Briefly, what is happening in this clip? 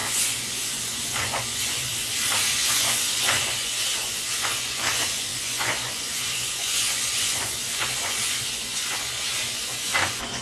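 Chopped cabbage, carrots and beans sizzling as they are stir-fried in a metal wok, with a wooden spatula scraping and tapping against the pan over and over.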